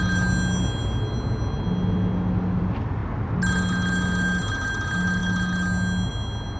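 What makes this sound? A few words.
telephone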